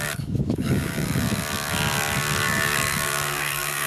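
Homemade drill, a 12-volt DC motor on a PVC-pipe stand spinning a sharpened bicycle-spoke bit, running free at speed with a loud electric buzz. It is uneven for the first second and a half, then settles into a steady hum.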